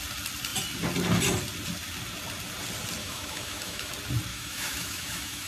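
Green beans and carrots sizzling steadily in a stainless steel frying pan, with a brief louder rush of noise about a second in.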